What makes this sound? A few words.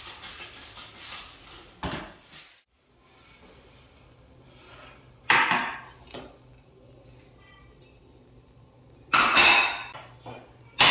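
ceramic tray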